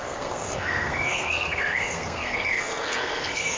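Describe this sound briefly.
Outdoor birdsong ambience: many birds chirping and twittering over a steady background hiss.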